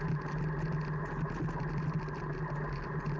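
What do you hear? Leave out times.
Car engine running steadily at low speed, with tyres crackling and crunching over a gravel track, heard from inside the car.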